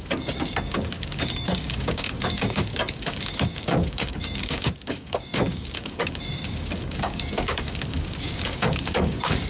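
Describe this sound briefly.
Heavy drops striking a moving car's windshield and roof: many sharp, irregular taps and thunks over the steady rumble of the car on a wet road.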